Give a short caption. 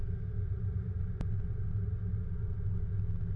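Car engines idling with a steady deep rumble.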